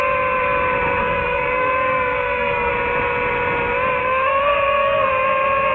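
DJI FPV drone's motors and propellers whining at a steady pitch. The pitch rises slightly about four and a half seconds in, then drops sharply and climbs back near the end as the throttle changes.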